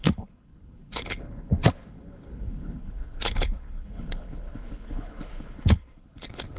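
Paintball markers firing: a string of sharp pops, several in close pairs about a tenth of a second apart, spread over several seconds.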